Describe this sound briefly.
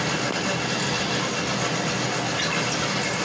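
Coconut milk warming in a steel pan on the stove.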